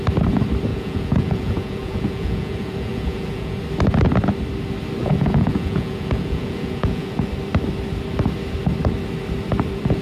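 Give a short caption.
Fireworks going off in quick succession: a dense string of bangs and crackles.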